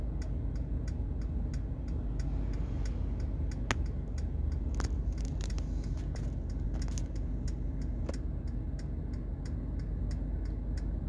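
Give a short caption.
Steady low rumble inside a car's cabin as it idles in stopped traffic.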